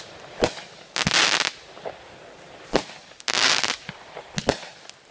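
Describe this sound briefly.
Aerial fireworks going off in a rapid run.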